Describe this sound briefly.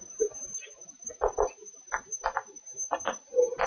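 Chalk tapping on a blackboard while writing.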